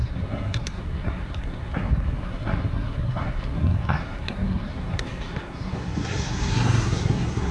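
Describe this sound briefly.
Wind buffeting the microphone of a camera on a moving bicycle, a steady low rumble with scattered small clicks and rattles.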